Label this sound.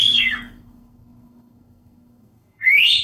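cockatiel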